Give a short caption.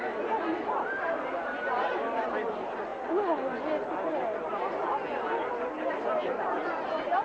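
Spectators chattering: many overlapping voices with no clear words, at a steady level.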